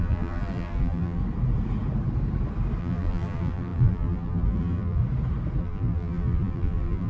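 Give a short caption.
Steady low road-and-wind rumble of a car driving at city speed, heard from inside the cabin with the windows open.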